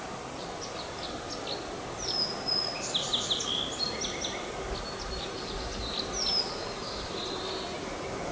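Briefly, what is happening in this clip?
Wild birds calling and singing.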